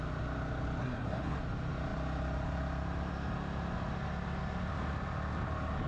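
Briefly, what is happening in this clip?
Motorcycle engine running steadily at low road speed in a low gear, heard from the rider's seat with wind and road noise.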